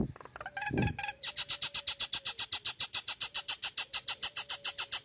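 A common myna gives two short harsh notes, then a rapid, even chattering call of about nine sharp notes a second for some four seconds before stopping abruptly.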